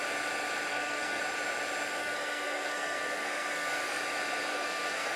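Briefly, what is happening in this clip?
Handheld craft heat tool blowing hot air to dry watercolor paint: a loud, steady fan rush with a constant whine.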